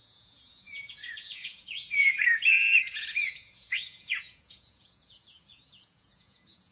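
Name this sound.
bird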